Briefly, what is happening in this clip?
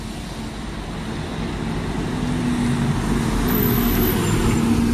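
Double-decker bus engines running and pulling past amid street traffic, in several short clips with abrupt changes between them.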